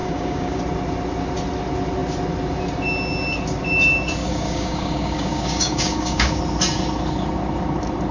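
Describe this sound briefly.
Solaris Urbino 12 city bus heard from inside the passenger cabin while driving.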